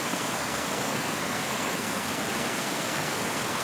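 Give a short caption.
Stream water rushing and splashing over rock ledges and a small waterfall.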